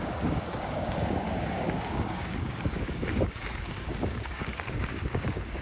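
Wind buffeting the microphone of a phone mounted on a moving bike, a steady rushing rumble. Frequent short clicks and knocks run through it, as from the bike and mount jolting.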